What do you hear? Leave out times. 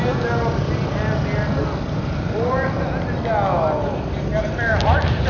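Indistinct voices of several people talking over a steady low rumble.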